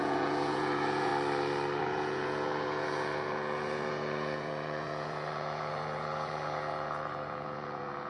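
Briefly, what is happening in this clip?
Paramotor engine and propeller droning in flight, its pitch shifting as it passes overhead.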